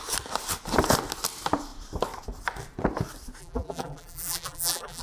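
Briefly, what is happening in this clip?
Stiff paper packaging crinkling and rustling in irregular crackles as a folded-top paper bag is pulled open by hand.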